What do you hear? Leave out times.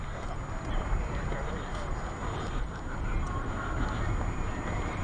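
Outdoor crowd background: people talking among themselves over a loud, uneven low rumble.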